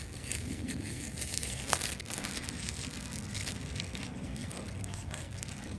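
Footsteps on dry grass and dirt, with a few scattered sharp clicks, over a steady low rumble on the microphone.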